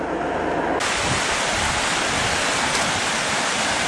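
Steady rush of a brook flowing over rocks, starting abruptly about a second in.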